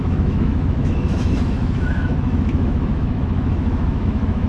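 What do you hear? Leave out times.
A semi-truck's diesel engine running with a deep, pulsing rumble as the rig creeps along pulling an empty flatbed trailer.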